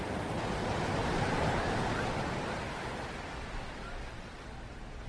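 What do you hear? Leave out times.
Sea waves washing in: a steady rush of surf that swells and fades several times.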